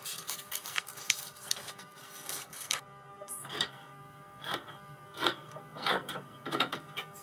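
Scissors cutting, a series of sharp snips, quick and close together for the first three seconds, then spaced out to roughly one every two-thirds of a second. A faint steady hum runs underneath.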